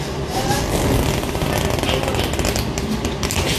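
Sheets of flipbook paper being handled, rustling softly, with one sharp click about three and a half seconds in.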